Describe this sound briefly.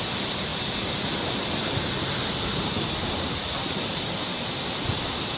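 Steady outdoor background hiss from an open grass field, an even high-pitched wash with no distinct events in it.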